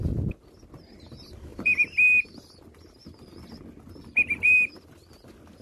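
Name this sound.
whistle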